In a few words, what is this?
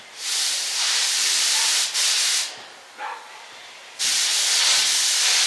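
spray gun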